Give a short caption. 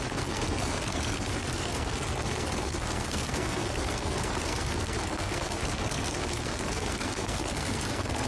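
Steady, loud rushing noise on a fishing boat at sea: wind buffeting the microphone and splashing water over a low rumble.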